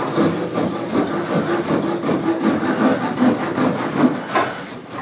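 Hand tools working wooden bucket staves: a steady run of short, irregular scraping and rasping strokes of steel on wood.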